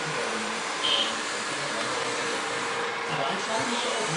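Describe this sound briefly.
Steady electric whirring of a radio-controlled timber truck's hydraulic crane pump as the crane swings a log, with indistinct voices of onlookers underneath.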